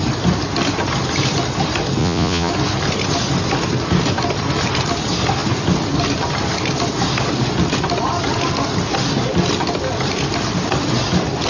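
Automatic artist-brush assembly machine running: a dense, steady clatter of rapid small metallic clicks from its conveyor and assembly stations.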